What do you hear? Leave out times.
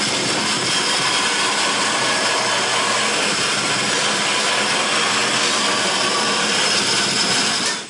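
Electric snow-ice shaver shaving a flavoured ice block.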